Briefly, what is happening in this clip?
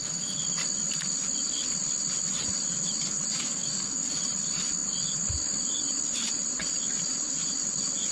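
Forest insects droning steadily at a high pitch.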